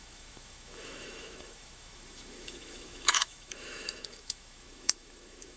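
Small hard-plastic clicks and taps from a mini figurine being pressed onto its clear plastic display peg and stand. A quick rattle of clicks comes about halfway through, and a single sharp click a couple of seconds later.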